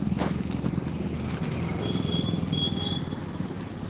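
Road traffic passing close by: a steady low engine drone from motorcycles and cars going past on the highway.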